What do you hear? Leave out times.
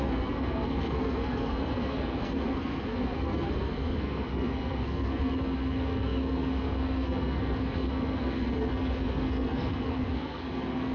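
Running noise inside a JR East 209 series (2100 subseries) electric commuter train at speed: a steady rumble of wheels on rail and the car's running gear.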